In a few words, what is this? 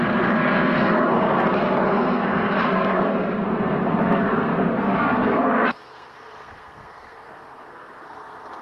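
fighter jet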